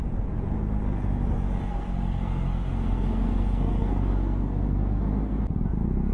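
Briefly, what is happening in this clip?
KTM Duke 390's single-cylinder engine through an aftermarket Akrapovič exhaust, heard from the rider's seat while under way. The engine note holds fairly steady.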